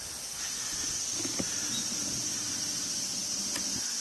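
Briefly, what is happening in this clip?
Outdoor ambience dominated by a steady, high-pitched insect drone.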